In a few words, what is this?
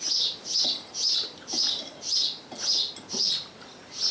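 animal call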